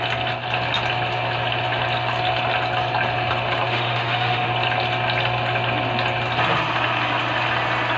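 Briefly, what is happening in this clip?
Water trickling and splashing steadily from the tube spouts of a small homemade plastic-bottle fountain into its pebble basin, over the steady low hum of its small motor pump.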